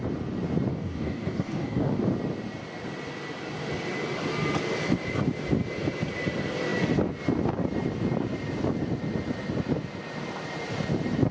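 Airbus A320-232's IAE V2500 turbofans at taxi power, a steady high whine over a rumble, as the jet taxis past. Gusty wind buffets the microphone throughout.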